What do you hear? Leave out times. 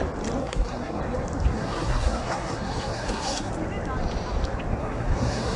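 Wind buffeting the microphone, a steady low rumble.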